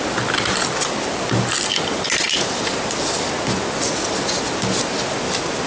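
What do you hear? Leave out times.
Sporadic crisp crinkles and ticks of stiff paper being handled: small folded paper triangles picked up, set in place and pressed down onto double-sided tape.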